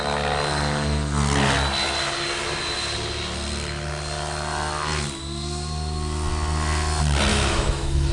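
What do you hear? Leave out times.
Helicopter flying overhead: steady rotor and engine sound with a thin high turbine whine. It swells and fades and shifts in pitch as it circles.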